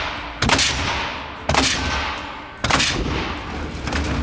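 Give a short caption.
A series of sharp bangs.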